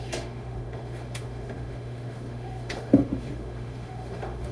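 A drinking glass handled with a few small clicks, then set down with a knock about three seconds in, over a steady low hum.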